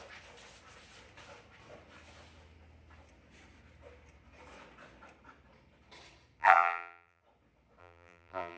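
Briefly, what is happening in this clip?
Two dogs play-wrestling.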